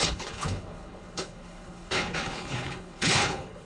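Kitchen oven door opened and a cast iron skillet put in on the oven rack: a series of knocks and metal clanks, the loudest about three seconds in.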